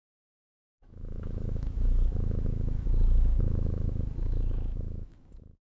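A low, rapid, pulsing rumble in three swells, starting about half a second in and stopping shortly before the end.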